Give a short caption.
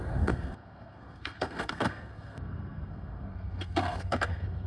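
Skateboard wheels rolling on a hard outdoor court, with sharp snaps of the board popping and landing tricks, mostly in pairs, several times over.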